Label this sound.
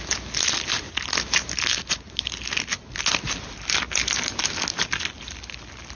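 slime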